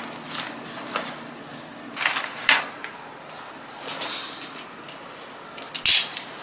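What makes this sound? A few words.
packaging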